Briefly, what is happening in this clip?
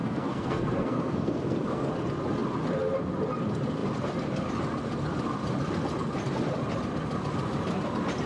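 1920 Brill electric railcar running along the track, its wheels clattering on the rails under a steady, even noise, with a steady whine running through it.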